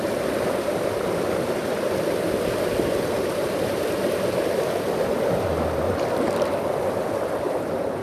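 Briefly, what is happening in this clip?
Mountain stream flowing over rocks and small cascades.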